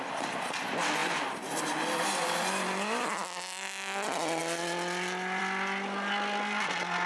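Subaru Impreza S12 WRC rally car's turbocharged flat-four engine accelerating hard past and away. It revs up steeply about two and a half seconds in, then changes up a gear about halfway through and again later, the revs climbing after each change.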